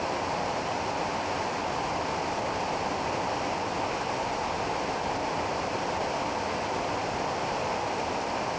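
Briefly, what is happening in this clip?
Waterfall pouring steadily into a pool, a constant loud rush of water.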